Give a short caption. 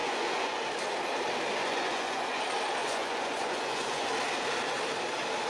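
Freight train's wagons rolling past at speed, a steady rail rumble and hiss with a few faint wheel clicks.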